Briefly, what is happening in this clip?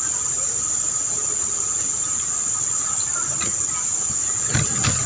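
Steady, high-pitched chirring of insects.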